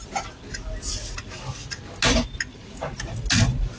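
Handling clicks and taps from work on a circuit board with a soldering iron: two sharp clicks about a second and a half apart, with a few fainter ticks between them.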